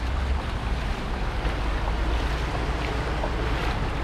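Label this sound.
floodwater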